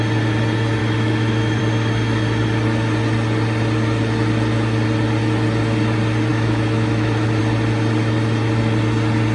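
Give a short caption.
Thermo IEC Multi RF refrigerated centrifuge running at 5000 rpm with a steady hum.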